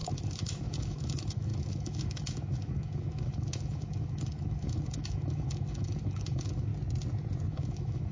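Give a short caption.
Wood fire crackling in the firebox of a masonry baking oven, where split logs and an oil-soaked egg-carton firelighter in a paper tube are burning. It gives irregular sharp pops and ticks over a steady low hum.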